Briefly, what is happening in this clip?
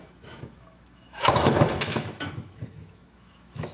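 Clanks and knocks of a custom-fabricated motor mount being worked loose and pulled off the frame rail beside the engine.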